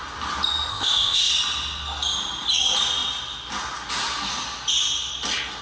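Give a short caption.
A basketball being dribbled on a hardwood gym floor, with repeated bounces. Short high squeaks of sneakers on the court come in among them as the players move.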